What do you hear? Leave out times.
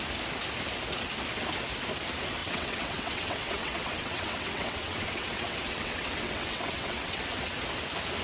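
Heavy rain falling steadily: an even hiss of rain with many sharp individual drop hits scattered through it.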